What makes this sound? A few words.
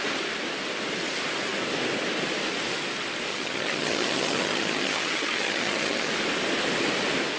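ocean waves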